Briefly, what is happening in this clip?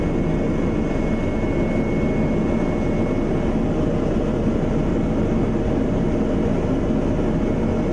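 Helicopter engine and rotor noise heard inside the cabin: a loud, steady drone with a faint high whine.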